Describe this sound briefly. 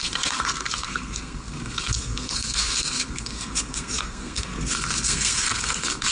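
Origami paper being folded and creased by hand: irregular crinkling and rustling, with short sharp crackles as the folds are pressed flat.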